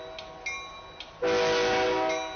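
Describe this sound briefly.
Diesel locomotive's multi-chime air horn sounding three blasts for a grade crossing.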